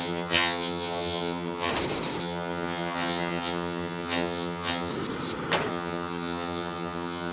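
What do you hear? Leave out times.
Steady low rumble of a moving vehicle.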